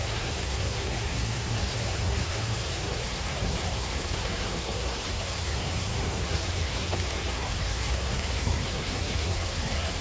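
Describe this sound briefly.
Small waterfall spilling over stacked rock ledges into a pool: a steady rush of falling water with a deep rumble underneath.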